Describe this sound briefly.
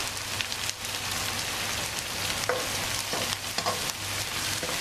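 Sliced shallots sizzling steadily as they fry in a non-stick wok.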